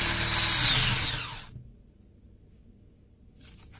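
Electric hand mixer beating egg batter in a glass bowl, loud and steady, then switched off about a second in, its whine falling as the beaters spin down. A few faint taps follow near the end.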